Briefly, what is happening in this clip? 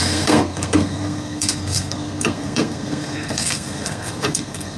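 Irregular clicks, taps and light clatter of hand tools and small parts while an LCD monitor is taken apart for scrap. A screwdriver works on a small circuit board, wire connectors are pulled, and a tool meets the monitor's sheet-steel panel frame.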